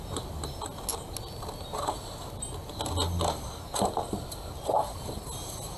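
Scissors snipping through a sheet of double-sided patterned paper: a series of short, irregular cuts, with the paper rustling as it is turned.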